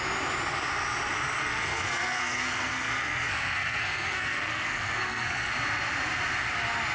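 CH-47J Chinook's turbine engines starting: a high whine rising in pitch over a steady loud rush, which levels off into a steady whine about halfway through.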